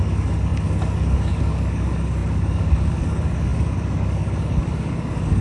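A four-wheel-drive vehicle's engine running with a steady, low note, with a few short knocks about two and a half and four and a half seconds in.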